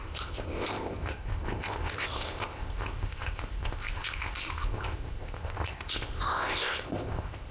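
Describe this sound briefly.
Close-miked biting and chewing of a baked egg-and-scallion pastry: crisp crunches and wet mouth sounds, over and over.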